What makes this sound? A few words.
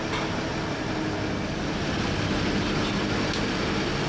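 car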